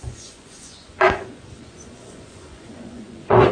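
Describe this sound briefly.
Glass perfume bottle and its cap being handled and set down on a table.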